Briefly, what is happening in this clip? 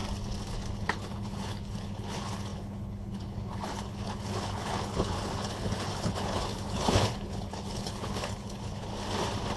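Plastic courier bag crinkling and rustling as it is cut and torn open and the plastic-wrapped clothes inside are handled, with a few sharp clicks among the crinkles. A faint steady low hum runs underneath.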